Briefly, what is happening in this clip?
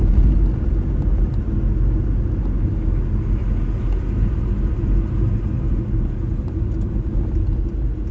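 Car driving on a city road: a steady low rumble of road and tyre noise with a steady hum.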